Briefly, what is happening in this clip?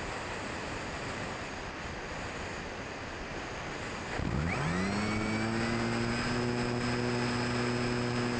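Wind rushing over the wing-mounted keychain camera of an RC glider gliding with its motor off.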